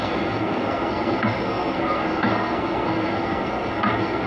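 Silicone spatula stirring caramelized sugar in a granite-coated pan, with three light knocks of the spatula against the pan about a second apart, over a faint steady hum.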